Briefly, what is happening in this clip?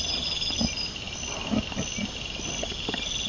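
Wild boar and piglets foraging, with short scattered grunts and rooting sounds in leaf litter. A regular high chirping repeats steadily in the background.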